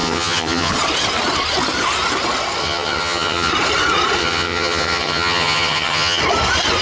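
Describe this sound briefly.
Electric motor and geared drivetrain of an RC scale crawler truck whining, the pitch rising and falling with the throttle as it crawls over creek rocks, with a few sharp knocks along the way.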